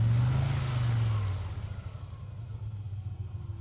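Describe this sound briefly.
A motor engine running.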